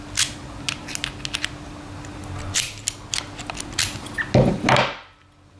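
Titan K brass padlock being locked with its key: scattered light metal clicks and ticks from the key and keyring, then two louder clacks about four and a half seconds in.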